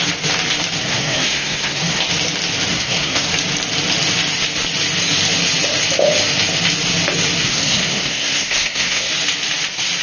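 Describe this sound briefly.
Cubed potatoes frying in hot oil in a metal kadai.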